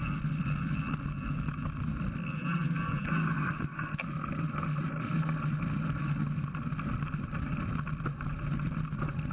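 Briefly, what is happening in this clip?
Mountain bike ride noise heard through a bike- or helmet-mounted camera: tyres on a dirt trail, the bike rattling and wind on the microphone, a steady rumbling noise.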